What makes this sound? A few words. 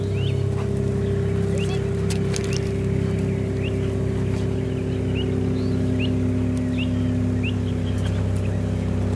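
ambience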